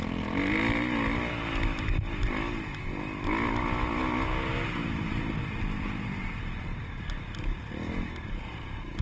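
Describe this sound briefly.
KTM dirt bike engine under way off-road, revving up and backing off over and over as the rider accelerates and eases between sections of trail. Wind noise and scattered clatter and knocks run through it.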